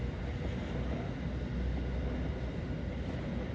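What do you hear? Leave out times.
Freight wagons rolling past on steel rails: a loud, steady rumble with thin high wheel squeal and some clickety-clack of wheels over the rail joints.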